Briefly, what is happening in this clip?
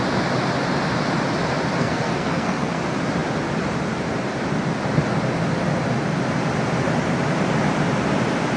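Sea surf breaking and washing onto the shore, heard as a steady, even rush of noise.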